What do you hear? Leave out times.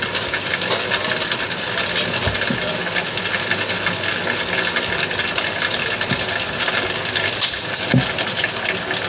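A steady mechanical hum, with a few sharp clicks and knocks from the calculator being handled and its keys pressed.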